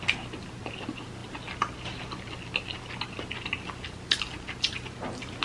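Close-up eating sounds: chewing with scattered small, irregular clicks and crackles of crab shell being handled and snapped by hand.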